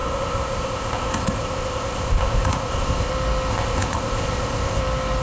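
Computer mouse clicking: three quick double clicks about a second and a half apart, over a faint steady electrical hum.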